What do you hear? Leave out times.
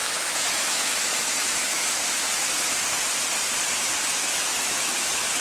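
Water pouring down a stepped rock cascade into a pond: a steady rushing splash.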